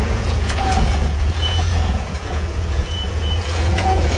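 Toyota FJ40 Land Cruiser's engine running with a steady low rumble as it crawls over rocks, with three short high-pitched beeps partway through.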